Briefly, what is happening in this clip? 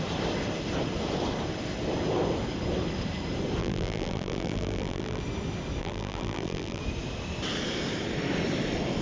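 Jet aircraft engines running on a flight line: a steady rush with several high turbine whines that drift slowly in pitch.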